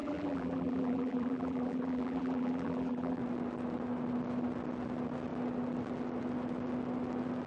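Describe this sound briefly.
Honda CBR650R's inline-four engine running at a steady cruise.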